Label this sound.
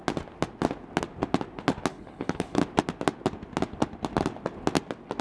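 fireworks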